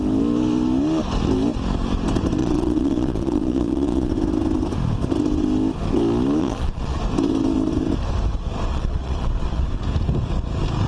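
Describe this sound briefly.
Dirt bike engine being ridden off-road: the throttle opens and closes over and over, the engine note cutting in and out with short rising revs, over a continuous rough rumble.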